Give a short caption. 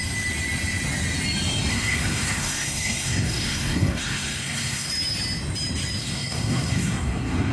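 Double-stack intermodal well cars rolling past at close range: a steady rumble of steel wheels on the rails, with high-pitched wheel squeal coming and going over it.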